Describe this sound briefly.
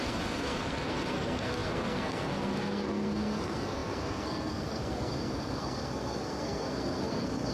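Steady city traffic noise.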